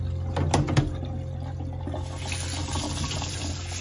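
A few light knocks as a plastic basket is handled in a stainless steel sink, then tap water starts running onto sliced bitter gourd about halfway through, as a steady hiss. A steady low hum sits underneath.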